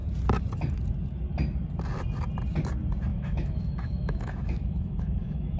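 Irregular scrapes and scratches of a small hand tool loosening the soil in a hibiscus pot, with a steady low background rumble.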